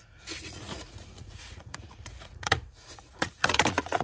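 Plastic clips on a truck's cabin air filter access cover snapping loose and the cover being pulled off its housing: a few sharp clicks and plastic knocks, bunched near the end, over a low steady hum.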